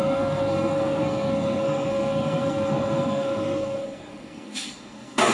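Jewelry laser welding machine running with a steady hum that has one held tone, which dies down about three and a half seconds in. A single sharp click follows near the end.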